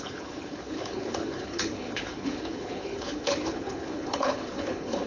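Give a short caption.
Pot of linguine cooking in tomato sauce, bubbling steadily.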